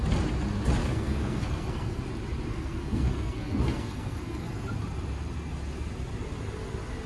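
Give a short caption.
Hong Kong double-decker electric tram running on its rails, heard from on board.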